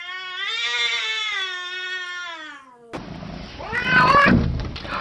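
A domestic cat's long, drawn-out caterwaul, wavering in pitch and sinking at the end: the threat yowl of a cat squaring off with a rival through the glass. About three seconds in, the sound cuts to a louder, rougher passage of short cries and a heavy thump.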